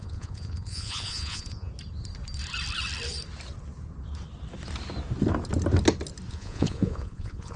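Spinning reel being cranked in three short bursts with a high whine as a hooked bass is reeled in. Then a spell of splashing and knocks, loudest a little after the middle, as the fish is brought alongside the kayak.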